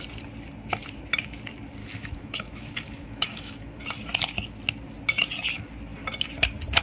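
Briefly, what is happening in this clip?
Hands mixing raw fish steaks with ginger-garlic paste and spice masala in a glass bowl: irregular sharp clicks and taps against the glass, with softer rubbing sounds between them.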